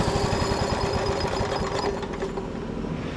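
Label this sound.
kart engine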